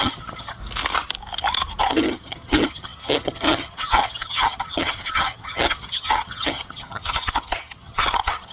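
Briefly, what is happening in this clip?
Carbonated ice, a white, frosty block, being bitten and crunched in the mouth, with many crisp crunches in quick succession throughout.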